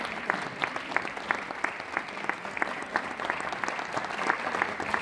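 Audience applauding, with sharp, evenly spaced claps about three a second standing out above the general clapping.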